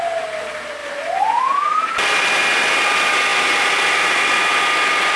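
A fire truck's siren wails, falling slowly and then rising again, until it cuts off abruptly about two seconds in. A steady drone with a constant whine follows, a fire truck's engine running.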